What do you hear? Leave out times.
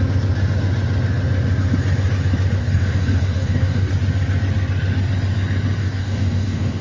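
Amtrak passenger train passing close by.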